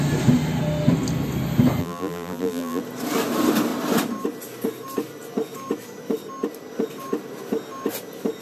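Automatic paint tinting machine dispensing colorant into a paint pail. A louder low mechanical running sound changes abruptly about one and a half seconds in to regular clicking, about three clicks a second, with a short recurring high tone.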